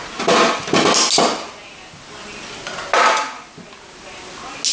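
A dog's paws stepping into and onto a metal baking tray, the tray clanking against the floor: a quick run of sharp metallic clanks in the first second and a half, a single clank about three seconds in, and two more near the end.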